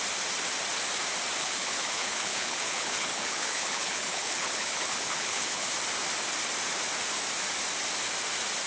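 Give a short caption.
Heavy rain pouring steadily, an even, dense hiss with no thunderclaps.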